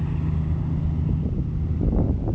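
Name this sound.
airplane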